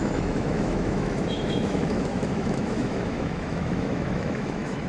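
Steady outdoor traffic noise of cars at a roadside curb, a continuous low rumble with wind on the microphone, fading out at the very end.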